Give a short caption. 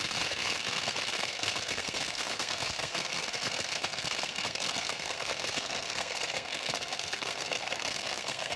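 Electric blender running at full speed, with a dense crackling rattle of candies being smashed by the blade against the plastic jar.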